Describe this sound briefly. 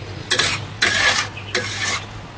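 Metal spatula scraping and clattering against a stainless steel wok while tossing stir-fried noodles.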